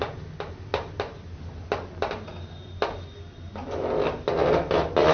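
Someone writing by hand: a series of irregular sharp taps and short scratches of the writing strokes, with a softer scratchy stretch near the end.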